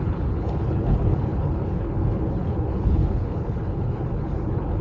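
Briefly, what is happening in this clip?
Car road noise heard from inside the cabin.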